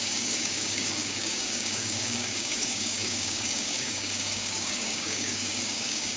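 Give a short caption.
Hotpoint Ultima WT960G washing machine filling with water: a steady rush of water coming in through the inlet, over a low steady hum.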